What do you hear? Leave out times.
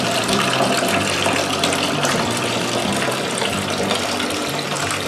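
Liquid corn mash (wort) running from the spigot of a cooler mash tun and splashing into a plastic fermentation bucket as it is sparged over.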